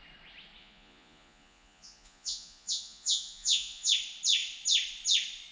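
Rufous scrub-bird singing: a run of about nine loud, sharp notes, each sweeping quickly down in pitch, at roughly two and a half a second. The run starts about two seconds in and grows louder after the first note.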